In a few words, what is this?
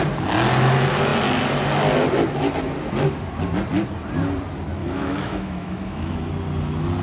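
monster truck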